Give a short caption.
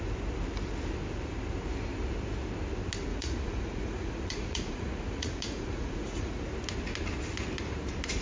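Buttons of a handheld remote control clicking as they are pressed.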